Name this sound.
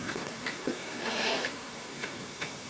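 ticking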